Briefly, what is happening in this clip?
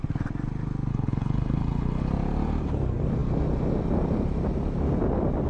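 Bajaj Pulsar NS400Z's single-cylinder engine pulling as the bike gathers speed.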